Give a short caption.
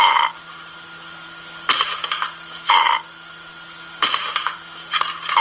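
An Amazon parrot calling.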